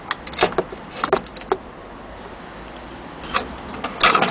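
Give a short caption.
Metal parts of an antique longcase clock being handled.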